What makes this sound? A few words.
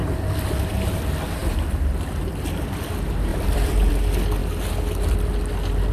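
boat engine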